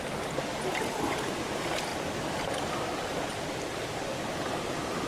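Steady rush of a shallow, rocky river, with water washing around a plastic gold pan held down in the current. A few faint clicks come through in the first half.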